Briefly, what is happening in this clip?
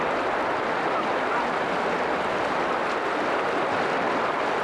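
Sea surf washing steadily against a rocky shore.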